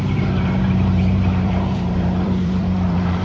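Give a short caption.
Propeller-driven light aircraft flying overhead.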